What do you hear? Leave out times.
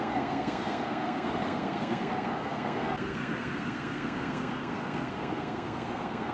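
Electric light rail train pulling out of an underground station: a steady motor whine over the rolling rumble of the wheels, with wheel squeal.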